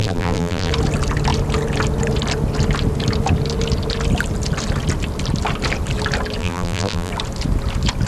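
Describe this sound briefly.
Lake water splashing and slapping against the hull of an 11 ft Snark sailboat under way, with many small sharp splashes over a steady rush of water and wind.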